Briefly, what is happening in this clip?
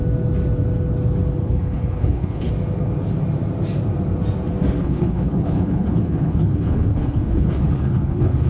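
JNR KiHa 40 diesel railcar's engine running with a steady low rumble, heard from inside the car.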